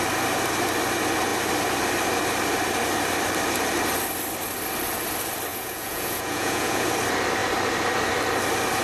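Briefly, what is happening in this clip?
Laser engraving machine running.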